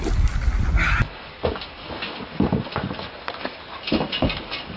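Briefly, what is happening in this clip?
Scattered knocks and voices.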